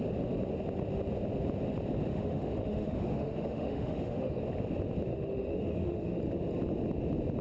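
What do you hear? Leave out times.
A 1.8-litre four-cylinder Mazda MX-5 race car engine at racing speed.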